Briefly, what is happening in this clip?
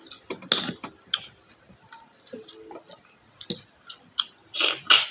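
Close-up eating of freshwater snails in coconut milk: repeated sharp sucking slurps as the meat is sucked out of the shells, with chewing and shells clicking against the plate in between.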